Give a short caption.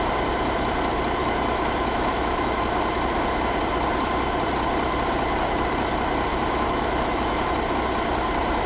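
Mercedes-Benz MBE4000 inline-six diesel engine running at a steady speed, with no revving.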